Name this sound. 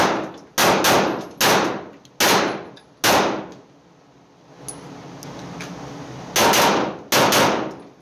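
pistol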